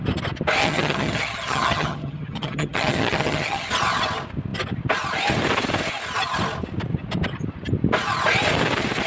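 Abrasive cut-off wheel grinding through steel tube in repeated bursts of about a second and a half, about four in all, with short gaps between them.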